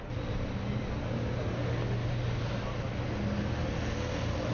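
City street traffic: a motor vehicle's engine running steadily with a low hum over a haze of road noise, jumping louder shortly after the start.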